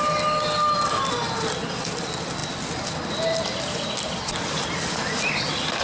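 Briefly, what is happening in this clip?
A rooster crowing a couple of times through a steady hiss of light rain.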